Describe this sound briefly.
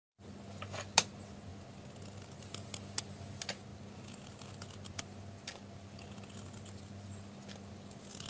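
Hands pressing and squeezing a slime packed with small plastic pearl beads: dense clattering clicks and crackles in bursts with short pauses.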